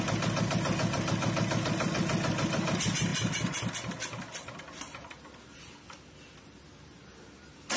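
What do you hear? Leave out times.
Kaiser single-cylinder diesel boat engine running steadily.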